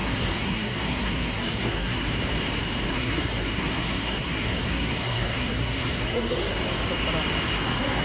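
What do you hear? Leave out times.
Steady background drone of a large indoor shopping hall, typical of its ventilation and air conditioning, with a faint high steady whine and faint distant voices.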